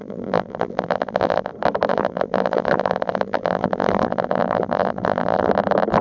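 Land Rover on the move: its engine hums steadily under a dense, irregular clatter of rattles and knocks from the body and fittings.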